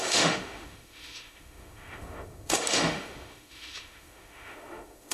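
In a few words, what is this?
rifle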